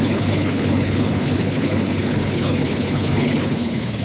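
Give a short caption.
Heavy diesel engine of an ACE 12XW hydraulic crane running steadily while the crane works, its engine note shifting up and down several times.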